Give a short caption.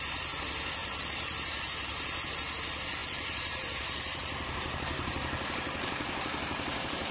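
Single-cylinder stationary diesel engine running steadily, driving a circular saw that rips a mahogany plank lengthwise, with a dense buzz of blade and wood throughout.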